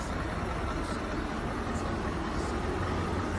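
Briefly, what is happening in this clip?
Scania R620 V8 diesel truck engine running loud and close to the microphone.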